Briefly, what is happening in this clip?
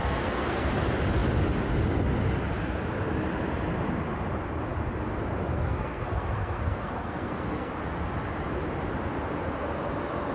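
Airbus A330-200 jet engines (Rolls-Royce Trent 700 turbofans) running through a landing.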